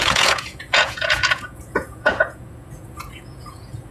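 A tarot deck being shuffled by hand: a brief papery rattle of cards at the start, the loudest part, then a few short card slaps and rustles over the next two and a half seconds.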